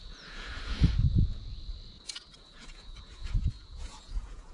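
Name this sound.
gear handling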